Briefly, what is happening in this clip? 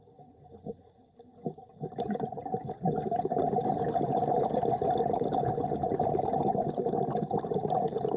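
Underwater sound of a scuba diver's breathing: long stretches of exhaled bubbles rushing and gurgling, broken by short quieter gaps at each inhale.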